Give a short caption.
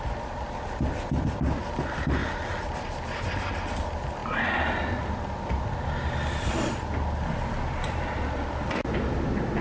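A kitchen knife cutting and trimming fat off a raw brisket on a wooden cutting board.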